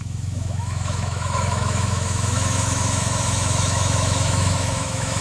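Radio-controlled model motor yacht's motor running at speed, the sound growing louder about a second in as the boat comes close.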